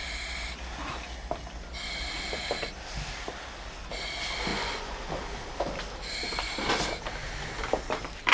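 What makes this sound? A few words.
breathing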